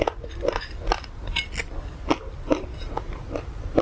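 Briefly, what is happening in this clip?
Close-miked chewing of uncooked basmati rice: a rapid, continuous run of dry, sharp crunches and cracks as the hard grains break between the teeth.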